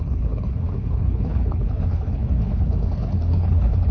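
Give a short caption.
Pickup truck engines running close by at low speed.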